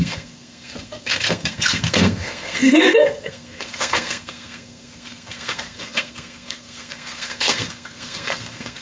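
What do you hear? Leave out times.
A crumpled paper ball crinkling and skittering against an acrylic bathtub as a kitten bats and chases it, with scattered light taps and scuffs of paws.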